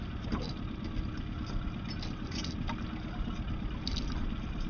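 Steady low rumble of a small boat on the water, with a faint steady hum under it. Over it, a few light clicks and knocks come from the wire crab pot and the crabs moving inside it.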